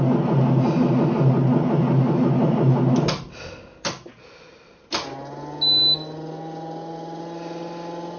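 A school bus's electric brake booster pump whirs steadily with the key on, struggling in the extreme cold, then cuts off about three seconds in. A few sharp clicks follow, then a fainter steady electrical hum with one short high beep about five and a half seconds in.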